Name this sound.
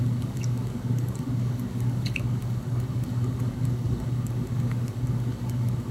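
hum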